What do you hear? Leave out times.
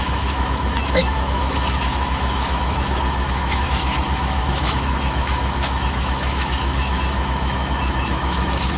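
Steady electrical hum from running equipment.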